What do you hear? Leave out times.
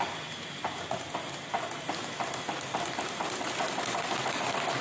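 Electric domestic sewing machine stitching a zigzag seam, the needle ticking in a quick rhythm.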